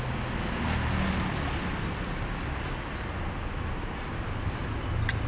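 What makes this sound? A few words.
bird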